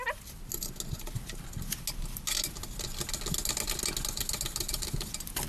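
Hand screwdriver turning a screw into a hydrofoil's rear wing: faint, irregular small clicks and ticks as the driver and screw turn.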